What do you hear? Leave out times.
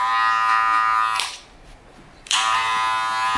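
Electric hair clippers running with a steady hum, the tone changing a little now and then.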